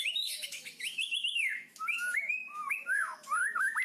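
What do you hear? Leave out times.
White-rumped shama (murai batu) singing: after a short pause, a quick run of sweeping whistled notes.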